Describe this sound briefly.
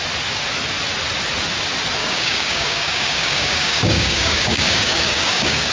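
Steady outdoor hiss of wind through reeds and over rippling water.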